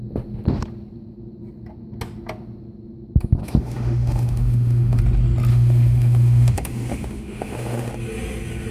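Bosch dishwasher with its control panel opened: a few light clicks, then a sharp cluster of clicks about three seconds in, followed by a steady low electrical hum for about three seconds that then drops to a fainter hum. The dishwasher's control board is burning with a small flame.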